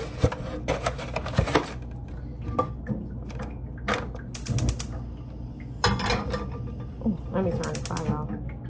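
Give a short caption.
Kitchen handling noises.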